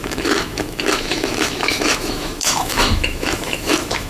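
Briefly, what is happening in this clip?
Close-up crunching bites and chewing of a crispy fried chicken thigh piece, the breaded coating crackling sharply in irregular bursts.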